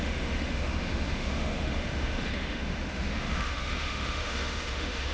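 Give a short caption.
Eurocopter EC135 air ambulance helicopter coming in to land, its rotor and turbine running loud and steady.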